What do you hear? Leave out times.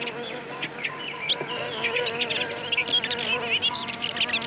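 Meadow insects chirping and buzzing: repeated trains of quick high-pitched pulses, scattered short chirps, and a steady buzz underneath.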